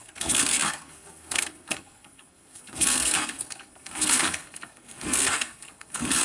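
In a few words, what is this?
motorcycle starter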